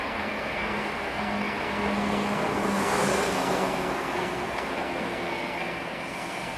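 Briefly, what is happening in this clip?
Boeing C-40C's twin CFM56-7 turbofan jet engines running at high power as the jet rolls away down the runway.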